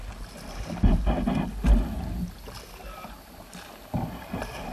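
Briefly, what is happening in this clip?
Pelican kayak being paddled slowly through shallow, weedy water: paddle dips and splashes with small scattered knocks.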